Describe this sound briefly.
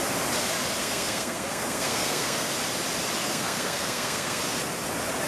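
Waterfall pouring down a rock face into a pool: a steady rush of falling water.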